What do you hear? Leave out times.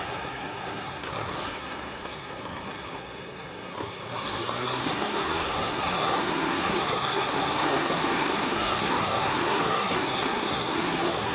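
Kubota farm tractor's diesel engine running under load as it drives a rotary tiller through wet paddy mud.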